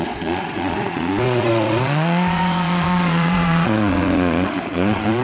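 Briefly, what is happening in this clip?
Chainsaw cutting through a dead pine log.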